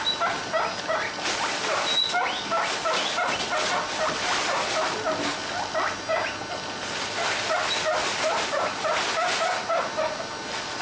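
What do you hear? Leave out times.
Pet squirrel eating at a plastic food tub.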